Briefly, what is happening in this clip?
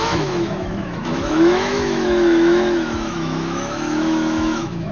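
Pro drift car's engine heard from inside the cabin on a ride-along.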